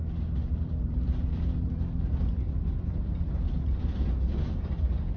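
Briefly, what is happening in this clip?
Diesel engine of an Alexander Dennis Enviro200 single-deck bus heard from inside the passenger saloon: a steady low drone with road and cabin noise over it.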